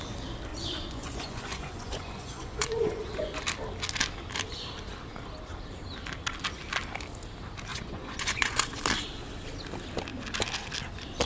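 Cat eating dry kibble: irregular, faint crunches of the biscuits being bitten and chewed, coming in clusters with short pauses between.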